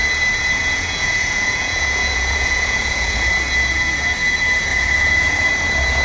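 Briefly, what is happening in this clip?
Electric 700-size RC helicopter (Assault 700) hovering at low head speed, about 1100 rpm: a steady high motor whine over a low rotor drone that swells and eases slightly.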